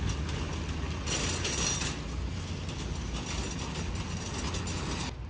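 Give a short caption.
Metal shopping cart rolling across wet asphalt, its wheels rumbling and the wire basket rattling.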